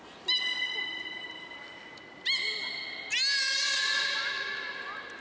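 Beluga whale, head raised above the water with its mouth open, making three high-pitched calls. Each call starts abruptly; the third is the longest, about two seconds, and wavers in pitch as it fades.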